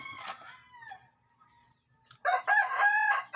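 A rooster crowing twice. The first crow is fainter and trails off about a second in. The second is louder, starts about two and a half seconds in and is still going at the end.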